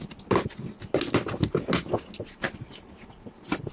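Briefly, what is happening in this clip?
A box cutter slitting the packing tape on a cardboard shipping box with a scraping hiss.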